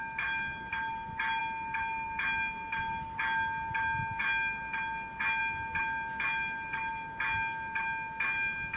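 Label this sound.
crossing bell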